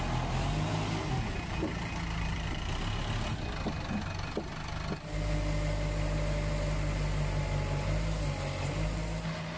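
Diesel engines of Bobcat construction machines, a skid-steer loader among them, running steadily as they manoeuvre: a low engine drone with a short dip and change about five seconds in.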